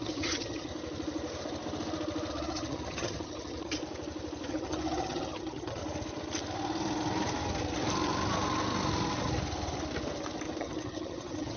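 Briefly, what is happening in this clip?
Motorcycle engine running steadily.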